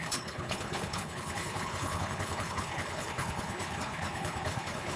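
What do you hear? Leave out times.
Small gasoline engine of a Woodland Mills HM130 portable bandsaw sawmill starting.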